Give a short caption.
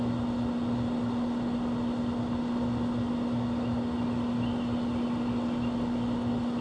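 Steady mechanical hum: a low drone holding one pitch without change, with a faint overlying hiss.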